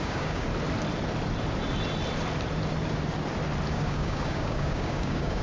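Boat engine running steadily with a low hum, under water wash and wind on the microphone.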